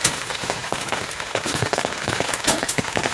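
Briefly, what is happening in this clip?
Rain falling on a tent, with many irregular drops tapping on the fabric over a steady hiss.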